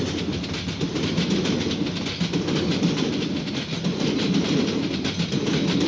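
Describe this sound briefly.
D19E diesel-electric locomotive running past close by with a low engine hum.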